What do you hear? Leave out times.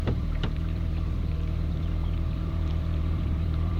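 A longboat's engine runs at a steady note.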